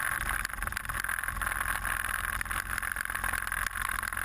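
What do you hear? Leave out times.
Snowmobile engine running under way, with a constant rattle from the mount or machine whose cause the rider doesn't know.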